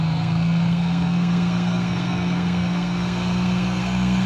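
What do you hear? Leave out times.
12-valve Cummins diesel pickup at full throttle pulling a weight sled, with a high turbo whistle above the engine.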